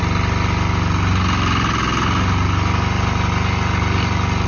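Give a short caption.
WEIMA diesel walk-behind tractor's single-cylinder engine running steadily while pulling a trailer, its pitch stepping slightly up and down a few times as the engine speed changes.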